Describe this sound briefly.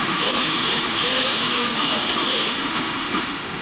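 Steam locomotive and train running past, a steady rush of steam and running noise with a few sharp clicks from the track, in an old recording.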